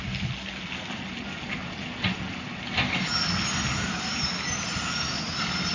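Steady rumble of road traffic, a heavy vehicle's engine running. A higher hiss joins about three seconds in.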